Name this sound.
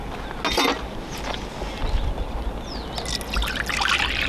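pouring liquid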